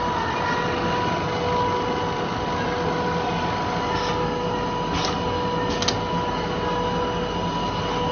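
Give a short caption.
Richpeace automatic four-side sewing machine running.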